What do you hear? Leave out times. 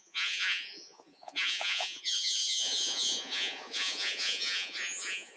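High chirping animal calls.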